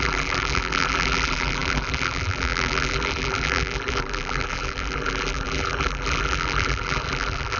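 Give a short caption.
A racing kart's single-cylinder four-stroke clone engine running hard at speed, heard from on board the kart. The engine note is steady and wavers only slightly in pitch through the corners, over a constant low rumble.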